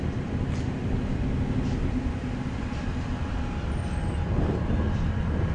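Steady low rumble of an engine, with a faint hum that fades about three and a half seconds in.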